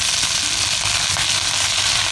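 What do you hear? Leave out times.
Chicken and vegetables sizzling steadily in a nonstick wok, with a few sharp clicks of a slotted spatula stirring them.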